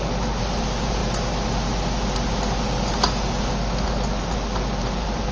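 Steady background hiss with a few faint clicks from working a computer, the clearest about three seconds in.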